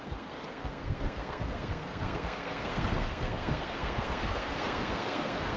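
River water rushing over a shallow, rocky riffle around a kayak, getting louder about halfway through as the boat runs into the whitewater. Wind buffets the microphone.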